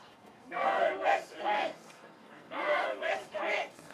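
Protest marchers chanting a slogan, two chanted phrases about two seconds apart with short pauses between.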